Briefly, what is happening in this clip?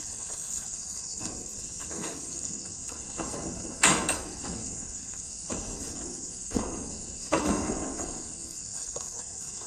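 Steady high-pitched insect chorus, crickets or cicadas, with scattered knocks and creaks from a man climbing a bamboo ladder.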